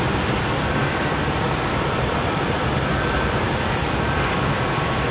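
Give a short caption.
Steady rushing noise of a glassblowing hot shop's gas burners and ventilation, with a few faint clicks.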